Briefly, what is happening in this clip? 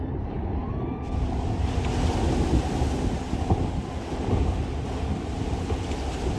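Small waves breaking and washing up a sandy shore, with wind rumbling on the microphone.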